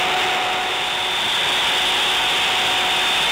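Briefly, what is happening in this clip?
Router spindle of a homebuilt 3-axis CNC machine running at speed with a loud, steady high whine while its bit carves MDF.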